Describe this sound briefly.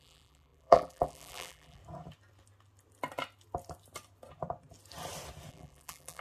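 Wooden spoon scraping and knocking in a stone-coated pan and against a lined cake tin as a sticky chocolate-biscuit mixture is scooped and pressed: irregular sharp taps with scraping and squelching between them. A faint low hum runs underneath.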